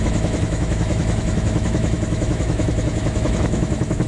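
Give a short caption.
Helicopter in steady cruising flight, heard from on board: the main rotor's rapid, even beat over a steady engine hum, unchanging in level.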